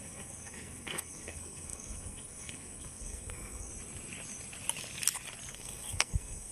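Insects droning steadily at a high pitch, with a faint pulsing chirp about twice a second. A few sharp clicks or snaps stand out about a second in and again near the end.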